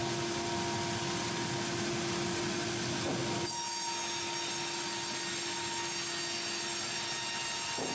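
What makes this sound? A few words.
band sawmill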